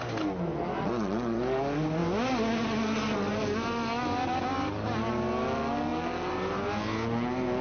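Competition car engines revving hard and dropping back, the pitch swinging down and up repeatedly with throttle and gear changes, with some tyre squeal, as two rally cars work through a tight hairpin.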